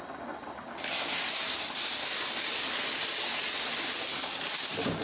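Crinkly rustling of a clear plastic bag being handled, starting about half a second in, loudest just before it stops near the end.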